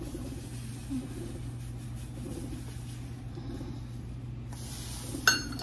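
Granulated sugar pouring from a paper bag into a stainless measuring cup, a steady grainy hiss. About five seconds in comes one sharp clink that rings briefly.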